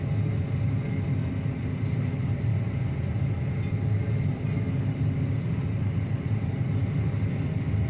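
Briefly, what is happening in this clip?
Claas Axion 850 tractor's six-cylinder diesel engine running steadily under the load of a reversible plough in work. The low rumble holds even throughout, with a faint steady high whine over it.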